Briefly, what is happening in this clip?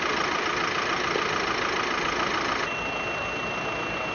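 Vehicle engines idling steadily under a noisy street background.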